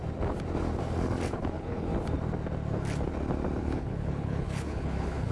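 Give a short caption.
TVS Apache RR310's single-cylinder engine running through an aftermarket Akrapovic exhaust while riding in traffic, the revs rising and falling repeatedly as the throttle is opened and closed.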